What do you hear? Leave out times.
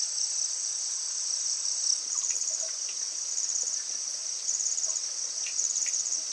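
Chorus of forest insects: a steady, high-pitched pulsing trill.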